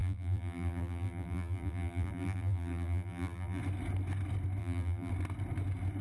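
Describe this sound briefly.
Steady, loud low rumble of riding noise picked up by a seat-post-mounted GoPro Hero 2 on a moving bicycle: wind over the camera and road vibration through the seat post.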